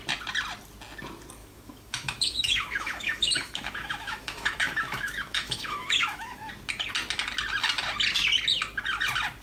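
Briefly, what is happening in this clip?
Budgerigars chattering and warbling in a continuous run of quick twittering notes mixed with sharp chirps and squawks, with a few short lulls.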